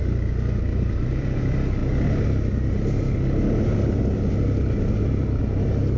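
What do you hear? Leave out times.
A CFMoto CForce 600 Touring ATV's single-cylinder engine running steadily under the rider as the quad is driven along a gravel trail, heard from a camera mounted on the machine.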